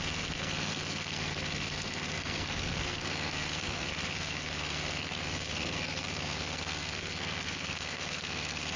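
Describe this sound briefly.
Sawmill running steadily with its blade cutting along a squared log: a constant engine hum under a steady hiss of sawing.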